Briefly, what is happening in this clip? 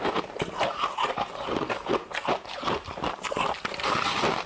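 Close-miked ice eating: shaved ice and foam ice being bitten and chewed, a dense, unbroken run of crisp crunches and crackles from two eaters layered together.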